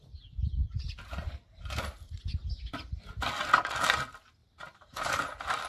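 A long-handled metal shovel scraping and pushing over stony, gravelly dirt, about five strokes, with the longest and loudest one a little past the middle.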